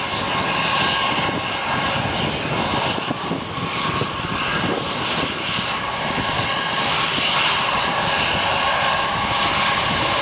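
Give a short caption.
Twin-engine jet airliner taking off: the engines at takeoff thrust make a steady roar that grows louder.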